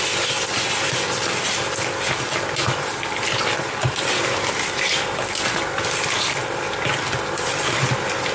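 A silicone spatula folds flour into thick cake batter in a mixing bowl. It makes faint, irregular soft scrapes, squelches and light taps against the bowl.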